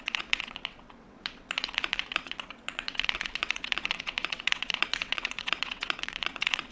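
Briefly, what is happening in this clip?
Fast, continuous typing on a KBD67 Lite R2 custom mechanical keyboard with a POM plate, PE-foam mod, PCB foam and silicone bottom pad, Durock POM switches lubed with 205g0 and doubleshot ABS keycaps: a dense run of sharp key clacks.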